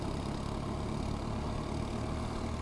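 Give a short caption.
Go-kart's small engine running steadily under throttle, heard from the driver's seat as the kart laps the track.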